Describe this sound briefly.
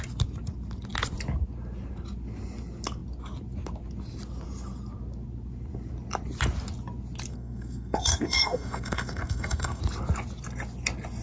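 Scattered clicks and crinkly handling sounds.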